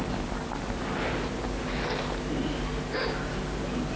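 Steady low hum from a microphone and sound-system recording, with a few faint, short, soft sounds about two and three seconds in.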